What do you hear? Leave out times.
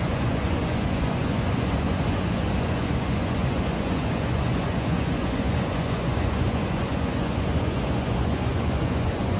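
Fast mountain creek rushing over rocks and pouring over a concrete weir: a steady, even roar of white water.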